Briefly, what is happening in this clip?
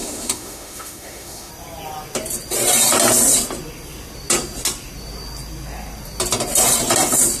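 A metal ladle clinking and scraping against an aluminium cooking pot in five or six short bursts, as curry is scooped out of the pot.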